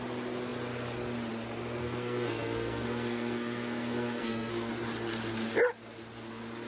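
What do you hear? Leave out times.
Alaskan malamute barking at a running lawn mower.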